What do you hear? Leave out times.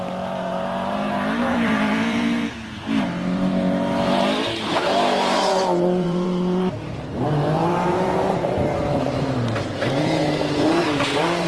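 Rally car engines at full throttle on a gravel stage, in several short clips. The revs climb and drop sharply again and again at each gear change. In the first clip a Ford Escort rally car charges through a water splash.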